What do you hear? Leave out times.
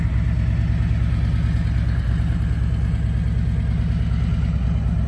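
A 2018 Harley-Davidson Police Electra Glide's Milwaukee-Eight 107 V-twin idles steadily through Rinehart mufflers.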